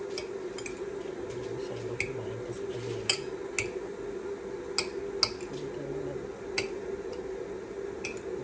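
Dishes and cutlery clinking: about nine sharp, light clicks at irregular intervals, over a steady hum.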